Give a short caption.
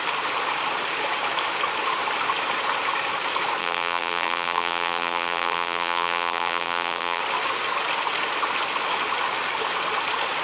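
Water pouring from a bamboo spout onto rocks and babbling through a shallow rocky stream: a steady, unbroken splashing and trickling.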